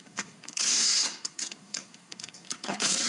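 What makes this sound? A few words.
cordless drill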